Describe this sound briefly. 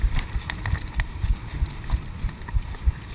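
Mountain bike riding a bumpy dirt trail, heard through a chest-mounted GoPro HD Hero 2 in its housing: rapid, irregular dull thumps and rumble as the bike and rider jolt over the ground, with an occasional sharp rattle or click.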